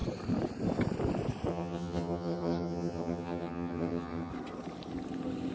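Wind buffeting the microphone: an irregular low rumble and flutter.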